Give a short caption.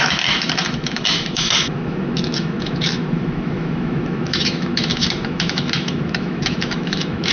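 Small metal bolts and nuts clinking and rattling in irregular bursts as they are handled and threaded hand-tight through plastic corner brackets on an aluminum bed frame, over a steady low hum.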